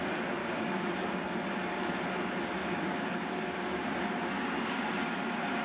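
Laser cutter's exhaust fan running steadily: a loud, even rush of air with a faint steady hum in it.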